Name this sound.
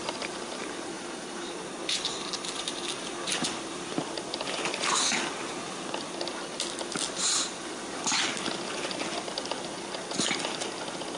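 dog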